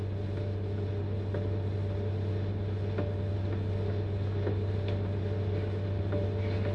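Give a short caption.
Steady low electrical hum with background hiss from a talk recording, between the speaker's words, with a few faint scattered clicks.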